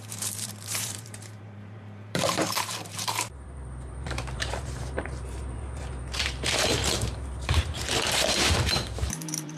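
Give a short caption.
Plastic packaging bags crinkling and rustling as parts of a chainsaw-stand kit are handled out of a cardboard box, with irregular clicks and knocks of plastic parts.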